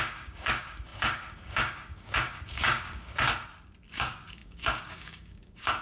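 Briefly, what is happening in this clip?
Chef's knife slicing kabana sausage on a wooden cutting board.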